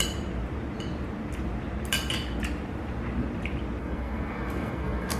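A few light clinks of chopsticks against a noodle bowl, spread out and with a steady low hum underneath.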